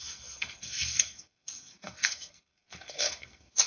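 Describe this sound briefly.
Small paper tabs handled on a cutting mat and a tape-runner glue roller run over them: short rustling, scraping strokes.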